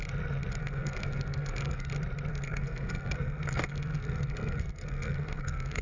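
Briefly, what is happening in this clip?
Steady drone of a motor vehicle's engine running at a constant road speed, with wind noise over the microphone mounted on it.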